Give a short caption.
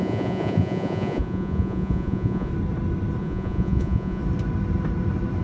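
Cabin noise of a Boeing 737-900 taxiing, heard from a window seat.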